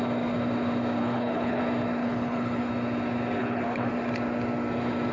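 A steady mechanical hum with one constant low tone.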